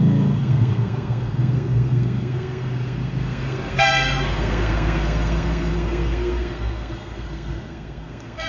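Traffic noise: a low engine rumble that eases off in the second half, with two short vehicle horn toots, one about halfway and one near the end.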